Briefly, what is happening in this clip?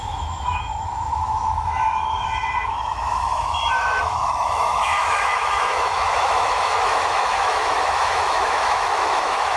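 Bangladesh metro rail electric train running on its elevated viaduct.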